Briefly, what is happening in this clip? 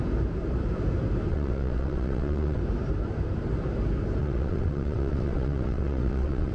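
Steady cabin rumble of an Airbus A220-100 in flight: the drone of its Pratt & Whitney PW1500G geared turbofans and the rush of air past the fuselage, heard from inside the cabin. The sound is even and unchanging.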